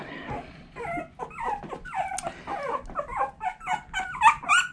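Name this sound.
puppy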